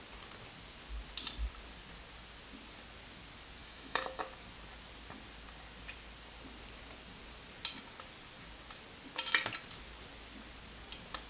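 Scattered light clicks and taps of small hardware being handled: screws picked up, a hand hex driver and a chassis plate moved and set down on the bench. The loudest clicks come about two-thirds of the way in, a quick cluster of them.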